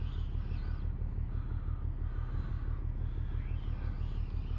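Steady low rumble with a faint higher wavering sound over it, unchanging throughout.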